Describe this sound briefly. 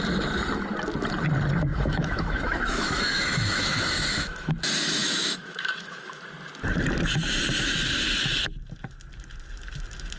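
Scuba diver breathing underwater through a regulator: stretches of rumbling, gurgling exhaled bubbles alternating with quieter hissing, with several sudden shifts in level.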